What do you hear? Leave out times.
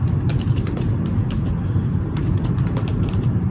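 Typing on a laptop keyboard.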